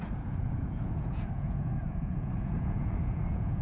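Steady low rumble of wind buffeting the microphone.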